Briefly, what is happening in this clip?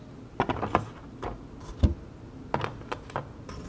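Plastic yogurt cups and small yogurt-drink bottles being set and slid into a clear plastic fridge bin with a removable divider: light plastic knocks and clicks, coming irregularly, singly and in short clusters.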